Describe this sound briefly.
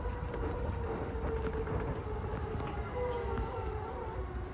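Electric train motor whine on a JR East E233-8000 series, heard from the driver's cab, sinking slowly in pitch as the train slows into a station, over a steady rumble of wheels on rail. A few sharp knocks come from the wheels over rail joints.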